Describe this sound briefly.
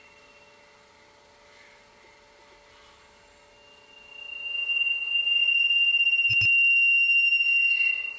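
Acoustic feedback (Larsen effect) between a microphone on a robotic arm and a loudspeaker cone: one high, steady howling tone.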